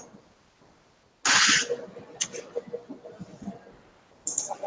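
Pen strokes and taps on a writing tablet: one sharp click about one and a half seconds in, then a few faint light clicks.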